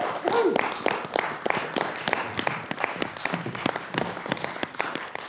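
Audience applauding with many quick claps, with a couple of short cheering voices in the first second.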